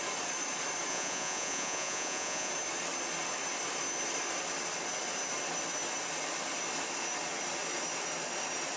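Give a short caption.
Homemade turbocharger-based gas turbine running on diesel.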